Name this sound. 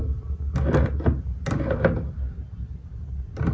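pliers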